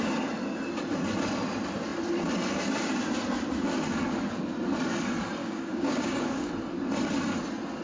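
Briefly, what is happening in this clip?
Intermodal freight train cars rolling past close by at speed: a steady loud rumble of steel wheels on rail, with repeated clicks as the wheels pass over the track.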